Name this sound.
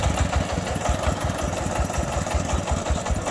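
diesel engine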